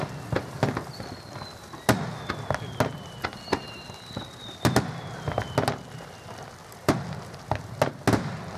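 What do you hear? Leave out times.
Fireworks display: a rapid barrage of aerial shell bursts, bang after bang, over a steady low rumble. Several whistles fall in pitch over the bangs.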